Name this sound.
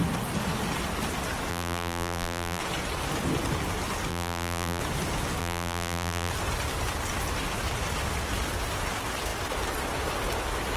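thunderstorm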